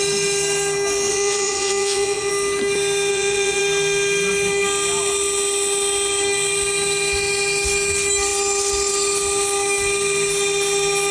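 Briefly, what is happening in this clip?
BGA rework CNC station's high-speed spindle grinding down an iPhone 7 logic board.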